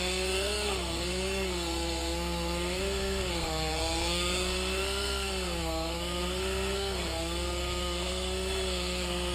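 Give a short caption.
Two-stroke chainsaw running hard and cutting wood, its pitch sagging and recovering again and again as it loads up in the cut.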